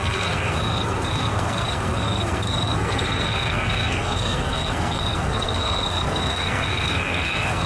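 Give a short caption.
Heavy monsoon rain falling steadily.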